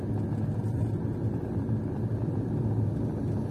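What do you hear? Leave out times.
A car's road and engine noise heard from inside while driving.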